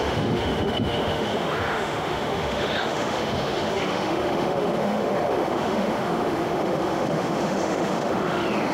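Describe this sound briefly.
Birds chirping over a steady outdoor background.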